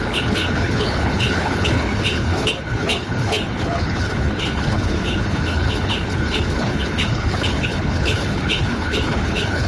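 Small rotating kiddie tractor ride running: a loud steady rumble with a repeating clack, about two to three a second.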